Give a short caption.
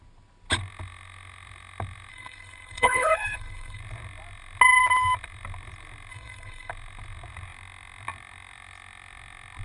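Electric RC plane's speed controller powering up as the flight battery is plugged in: a click from the connector.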